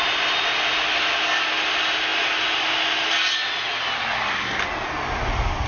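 Circular saw running and cutting through plastic garage-door weather-strip trim. About three seconds in, the trigger is released and the motor's whine falls away as the blade spins down.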